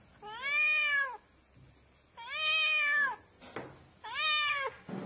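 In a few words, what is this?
cat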